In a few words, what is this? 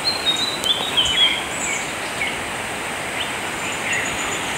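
bird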